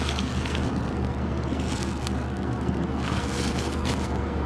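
Bubble wrap crinkling and rustling as it is handled, louder for a moment about three seconds in, over a steady low hum.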